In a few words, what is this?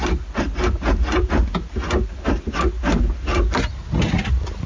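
clicks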